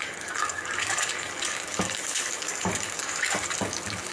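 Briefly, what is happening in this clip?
Peeled hard-boiled eggs frying in hot oil in a pan.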